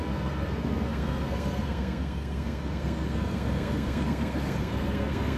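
Diesel engines of a Hyundai crawler excavator and a Cat bulldozer running steadily as they dig and push soil, a continuous low rumble.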